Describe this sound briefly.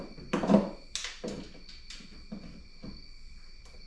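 Irregular sharp clicks, snaps and knocks as the old Mustang cowl clips, whose Phillips heads are stripped, are cut off and the cowl is handled.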